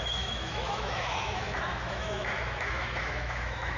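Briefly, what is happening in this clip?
Table tennis balls clicking off paddles and tables during rallies, scattered sharp ticks, with indistinct voices in the hall behind.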